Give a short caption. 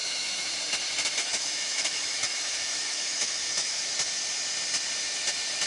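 CNC router spindle carving a relief into a wood board, running with a steady high whine and the rush of the cutter.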